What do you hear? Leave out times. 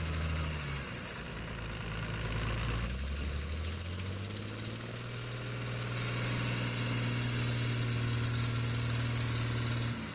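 Diesel engine of a Massey Ferguson 1102 tractor (an Eicher 3105 in MF colours) running under load while pulling a manure spreader.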